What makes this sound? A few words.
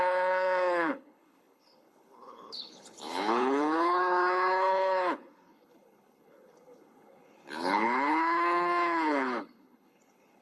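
cow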